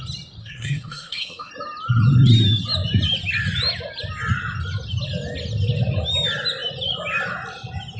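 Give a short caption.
Many small birds chirping and twittering at once in a morning chorus, over a low, uneven rumble.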